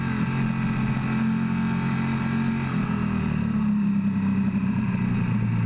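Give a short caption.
KTM 1290 Super Duke GT's V-twin engine under hard riding on track: its pitch climbs as it accelerates and falls when it shifts or slows.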